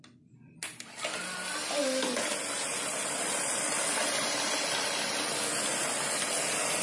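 Small electric motor of a homemade matchbox-and-can toy train switched on with a click about a second in, then whirring steadily as it drives the wheels.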